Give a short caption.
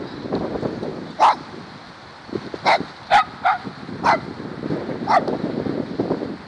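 A dog barking in short, sharp single barks, about eight of them at irregular intervals.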